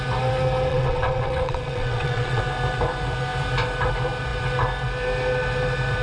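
John Deere 200 excavator's diesel engine running steadily with a constant whine, heard close up from a camera mounted on the machine, with a few short sharp clanks.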